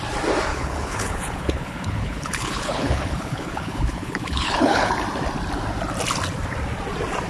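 Shallow sea water washing in and out over sand at the shoreline, in several hissing swells, with wind rumbling on the microphone.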